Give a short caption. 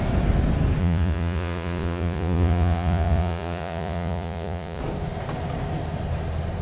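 Takeuchi TB260 mini excavator's diesel engine running under load with its hydraulics working as the bucket digs a trench through rocky soil. The level swells and dips as the arm works, with a few knocks of rock in the bucket.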